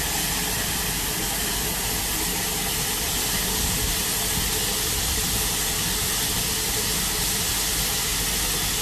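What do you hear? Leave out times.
Southern Railway Battle of Britain class steam locomotive 34067 'Tangmere' giving off a steady hiss of escaping steam, with no exhaust beats.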